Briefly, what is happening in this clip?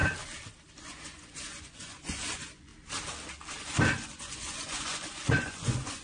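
Hands unpacking an eyepiece: several sharp knocks of hard plastic canisters and the eyepiece set on a tabletop, with rustling and crinkling of the plastic bag it is wrapped in between them.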